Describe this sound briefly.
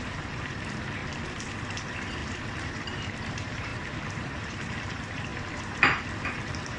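Braised fish broth simmering in a wok on a gas stove, a steady hiss and bubble.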